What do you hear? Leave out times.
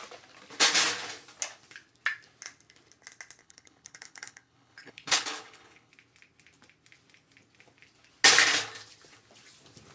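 Close-miked ASMR handling of makeup tools.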